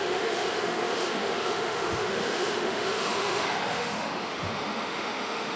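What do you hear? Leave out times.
Handheld gas blowtorch burning steadily with a loud, even rushing flame, played on a Kevlar cord that does not melt.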